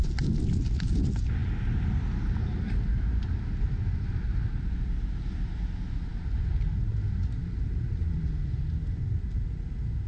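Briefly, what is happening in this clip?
Wind buffeting the camera microphone as a loud low rumble.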